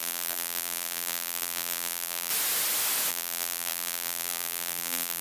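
Steady, even hiss of background noise, with a couple of brief voice sounds just after the start.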